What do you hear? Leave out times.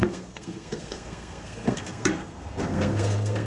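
A sheet-metal GrillMaster gas grill being closed, shifted and loaded: repeated clanks, rattles and knocks of its loose metal lid, shelves and body.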